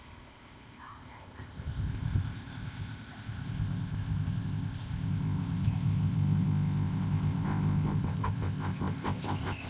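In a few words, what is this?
car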